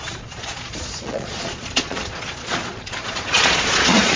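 Cardboard packing panels and crumpled packing paper rustling and scraping as they are handled and pulled out of a large shipping box, in irregular bursts with a few sharp knocks. The loudest crinkling comes near the end.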